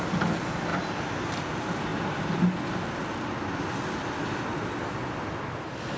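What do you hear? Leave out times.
Construction-site machinery din: diesel plant running steadily.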